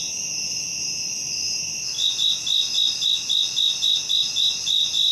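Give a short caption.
Crickets chirping.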